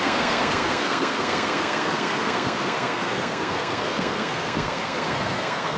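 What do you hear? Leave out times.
Shallow, fast-flowing river rushing over rocks: a steady noise of water that fades a little as it goes on.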